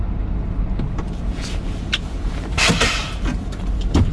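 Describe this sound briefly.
Steady low drone of a Scania R truck's engine heard inside the cab.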